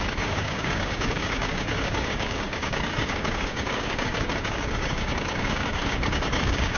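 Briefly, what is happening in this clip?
Wooden roller coaster train being hauled up the lift hill by its chain: a steady mechanical clatter made of rapid, even clicking.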